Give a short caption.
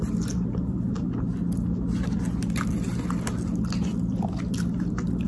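Close-up chewing and biting of a sub sandwich, with soft crunches and small mouth clicks, over a steady low hum of a vehicle's cabin.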